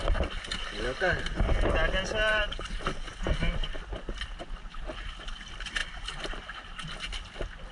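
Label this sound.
wind and water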